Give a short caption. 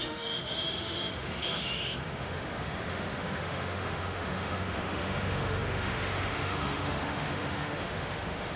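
Diesel locomotive horn sounding in several short blasts.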